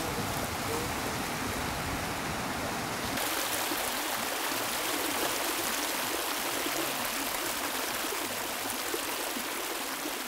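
Steady rushing and bubbling of hot-spring water, with a slight change in tone about three seconds in.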